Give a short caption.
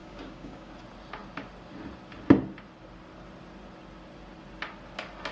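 Scattered clicks and knocks of test leads and wires being handled and set down on a wooden desk.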